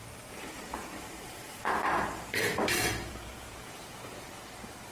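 Stuffed tomatoes being set into hot masala gravy in a frying pan, the gravy sizzling in three short bursts about two to three seconds in.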